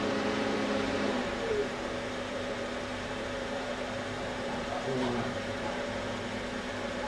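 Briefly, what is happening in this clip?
Steady hum and hiss of the pulse width modulator's two small cooling fans running.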